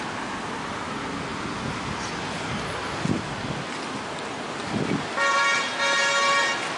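A car horn sounds twice in quick succession, the second honk a little longer, over steady traffic noise. Two dull low thumps come shortly before the horn.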